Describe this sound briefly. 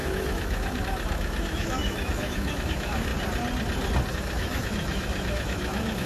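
Steady noise of busy road traffic: car and bus engines running close by, with voices mixed in.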